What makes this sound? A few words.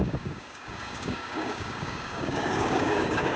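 electric motor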